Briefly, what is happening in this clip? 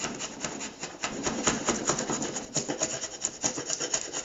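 A bench chisel prying and paring the face veneer off birch plywood, an irregular run of dry crackling and scraping as the veneer splits away in curls.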